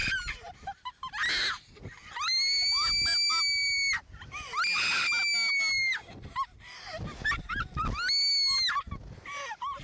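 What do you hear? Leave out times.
Two young women screaming on a Slingshot reverse-bungee ride.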